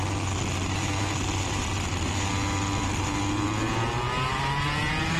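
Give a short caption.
Racing kart engine running hard.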